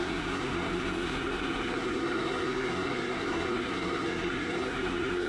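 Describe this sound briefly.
Kolb Firestar II ultralight's pusher engine and propeller running steadily in cruise flight, heard from the open cockpit.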